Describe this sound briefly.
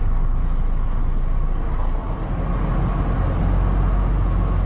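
Semi-truck's diesel engine running with a steady low rumble, heard from inside the cab as the truck rolls slowly forward.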